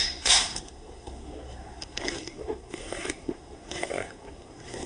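A can of Heineken 0.0 non-alcoholic beer cracked open: a sharp click of the ring-pull, then a louder crack with a short fizz half a second later. After that come about six soft gulps, roughly one every half second, as it is drunk.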